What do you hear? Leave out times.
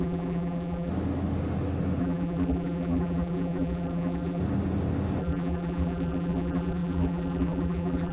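Diesel engine of a Vögele tracked asphalt paver running steadily at work, a constant low, heavy drone that does not change.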